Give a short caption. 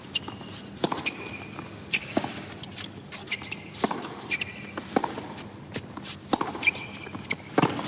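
Hard-court tennis rally.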